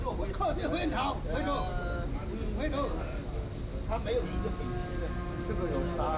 農村公園, Banqiao Dist., New Taipei City - play chess
Many people play chess, in the Park
New Taipei City, Taiwan